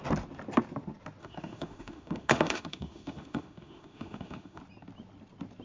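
Irregular light taps and clicks from newly hatched quail chicks moving about on the incubator floor mat, with the loudest cluster a little over two seconds in.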